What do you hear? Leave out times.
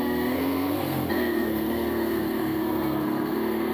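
Small motorcycle engine running while being ridden.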